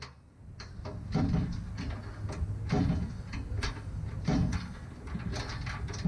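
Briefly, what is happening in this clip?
Steel hitch bolt and mounting hardware being worked into a pickup's frame rail: a run of small metallic clicks.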